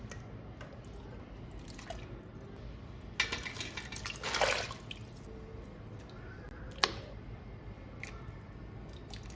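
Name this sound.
water splash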